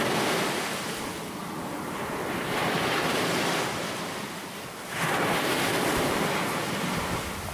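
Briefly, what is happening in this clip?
Ocean surf: waves breaking and washing up a beach.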